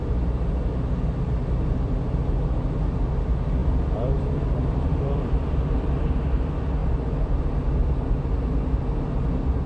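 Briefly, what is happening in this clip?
Steady engine drone and tyre rumble heard inside the cab of a 1-ton delivery truck cruising on a highway.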